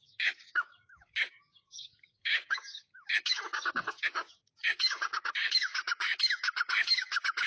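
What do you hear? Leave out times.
Grey francolins (teetar) calling: a few separate sharp notes.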